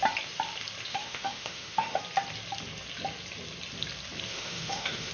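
Sliced onions dropped into hot oil in a pot and frying, a steady sizzle with many small crackling pops.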